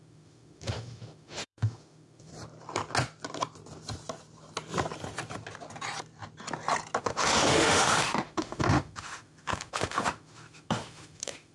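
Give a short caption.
Cardboard box and plastic packaging being opened by hand: irregular tearing, rustling and crinkling with scattered clicks and taps.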